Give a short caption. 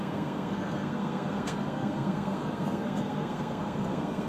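Steady running noise heard inside the cabin of an E3-series Yamagata Shinkansen train under way: a low rumble of wheels on rail with a couple of faint clicks.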